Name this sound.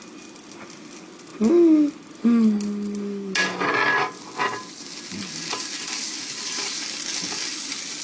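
sizzling butter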